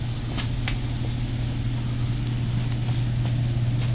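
Steady low hum, with two faint clicks a little under a second in.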